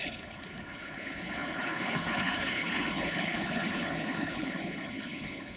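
A vehicle passing by, its noise swelling and then fading over about four seconds, with a short sharp sound about half a second in.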